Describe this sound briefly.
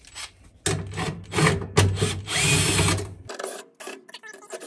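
Cordless drill-driver with a 5/16-inch nut-driver bit backing screws out of a furnace's sheet-metal burner plate: a few short runs.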